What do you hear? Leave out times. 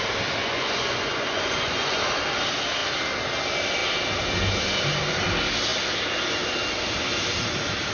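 Twin jet engines of a Boeing 777 airliner running at low power as it taxis.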